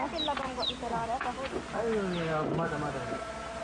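Unintelligible voices mixed with short, high animal calls; in the middle, one longer vocal sound slides down in pitch.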